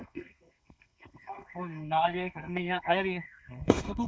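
A man's voice, with a brief silence about half a second in, then two long, steady held tones in the second half.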